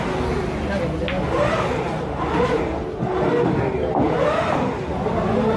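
Men's voices chatting in the background, with a sharp click about three and a half seconds in from pool balls striking each other, and a fainter click earlier.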